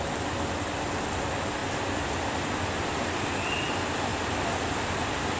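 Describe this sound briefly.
Heavy rain pouring steadily.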